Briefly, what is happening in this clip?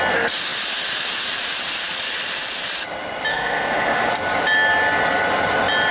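A string of diesel locomotives rolling past, engines running.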